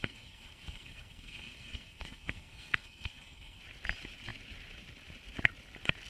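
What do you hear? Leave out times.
Dog sled running over a packed snow trail: a steady hiss of the runners on snow, with frequent irregular clicks and knocks from the sled as it bumps along.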